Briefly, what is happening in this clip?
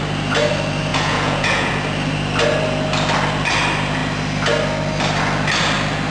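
Three-dimensional overwrapping packing machine running.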